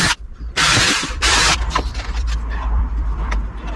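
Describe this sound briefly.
Cordless drill-driver driving screws into a timber frame in several short bursts, with wood being rubbed and handled between them.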